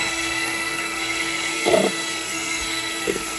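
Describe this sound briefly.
Proctor Silex electric hand mixer running steadily at speed, its beaters whipping an egg-white batter in a bowl, with a steady motor whine.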